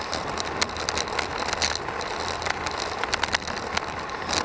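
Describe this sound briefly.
Road bike riding on asphalt, heard through a bike-mounted camera: a steady rush of wind and tyre noise with a deep rumble, broken by frequent small rattles and clicks.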